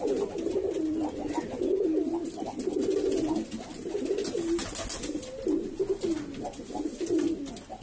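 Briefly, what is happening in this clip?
Several domestic pigeons cooing continuously, low overlapping coos. About six short rustling bursts are scattered through.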